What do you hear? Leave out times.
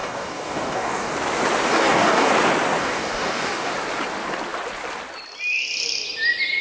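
Ocean waves washing.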